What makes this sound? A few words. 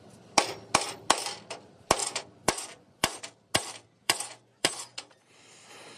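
hammer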